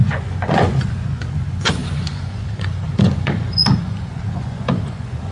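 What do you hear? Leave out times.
Pickup truck's camper-shell rear hatch and tailgate being shut and latched.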